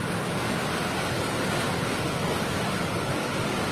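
Muddy flash-flood water rushing and churning over a concrete weir, a steady, dense water noise.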